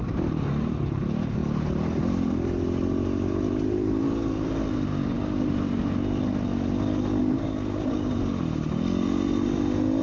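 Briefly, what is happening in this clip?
Dirt bike engine being ridden hard.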